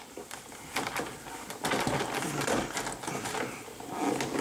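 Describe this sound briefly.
Volkswagen Passat plastic door trim panel being worked up off its plastic retaining clips: a run of irregular plastic clicks, creaks and knocks.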